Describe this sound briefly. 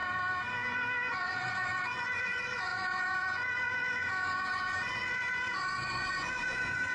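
Two German fire engines, an HLF 20 rescue engine and a turntable ladder, sounding two-tone Martinshorn sirens. The two sirens run out of step, so their alternating high-low notes overlap, over the low rumble of the trucks.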